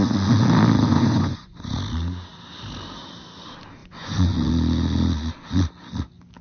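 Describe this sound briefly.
Loud snoring.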